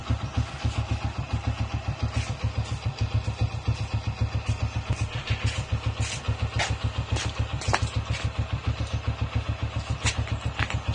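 Motorcycle engine idling: a steady, even low pulse of several beats a second, with a few scattered light clicks over it.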